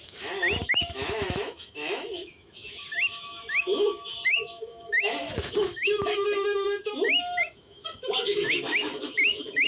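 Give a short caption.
Indian peafowl chick peeping: dozens of short, rising chirps, often two or three in quick succession, with a person's low voice sounds now and then underneath.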